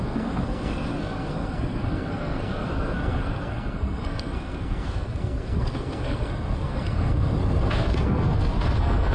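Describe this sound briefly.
Wind rumbling on the microphone of a bike-mounted action camera, with tyre noise from a mountain bike rolling over an asphalt street.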